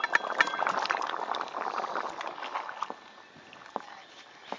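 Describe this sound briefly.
A pot of thin fish curry bubbling at the boil as fried fish pieces are tipped in from a steel plate.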